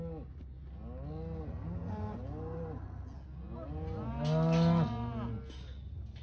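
Beef cows and calves bawling and mooing over and over, the calls overlapping, each rising and then falling in pitch, the loudest a little past the middle. It is the calling of cattle being sorted, calves separated off from the cows.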